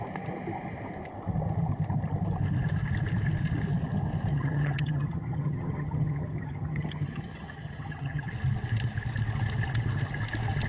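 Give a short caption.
Scuba diver breathing through a regulator, heard underwater.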